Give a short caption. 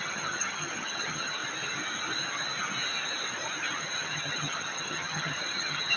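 A steady, shrill chorus of night insects, with a faint chirp pulsing at an even pace.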